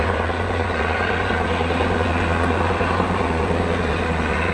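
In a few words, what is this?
truck engine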